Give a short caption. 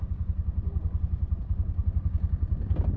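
Can-Am Defender HD7 side-by-side's single-cylinder engine running as it drives and pushes snow with a front-mounted steel plow.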